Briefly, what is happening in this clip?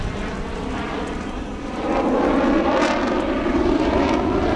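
Warbird and jet formation flying over.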